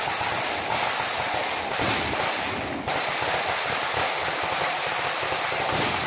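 Fireworks going off in a dense, continuous crackle and hiss.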